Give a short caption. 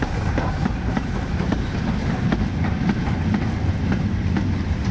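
A heritage train running on the line.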